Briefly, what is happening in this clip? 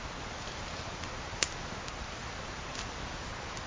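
Small campfire of sticks crackling: a few sharp, irregular pops over a faint steady hiss.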